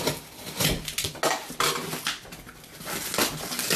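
Cardboard shipping box being handled and opened: irregular scrapes, rustles and knocks of cardboard on a wooden table.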